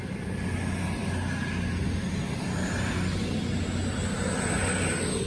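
CrossCountry Class 221 Super Voyager diesel multiple unit passing close by: a steady, loud mix of underfloor diesel engines running and wheels on the rails, swelling slightly around the middle.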